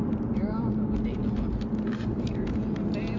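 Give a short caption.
Car cabin noise: a steady hum of engine and road under way, with a person's voice talking on and off over it.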